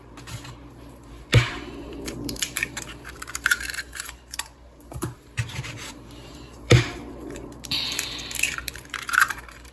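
Raw eggs being cracked into a plastic container: two sharp cracks, about one and a half seconds in and again about five seconds later, each followed by light crackling and small clicks as the shell is pulled apart.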